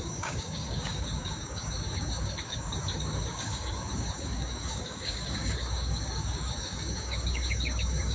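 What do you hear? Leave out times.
A steady chorus of insects, with continuous high-pitched trilling, over a low rumble.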